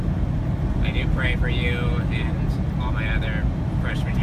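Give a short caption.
Steady low rumble of engine and road noise inside a tractor-trailer cab cruising at highway speed.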